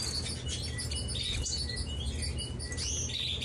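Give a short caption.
Canaries chirping with many short, high calls over a steady low hum.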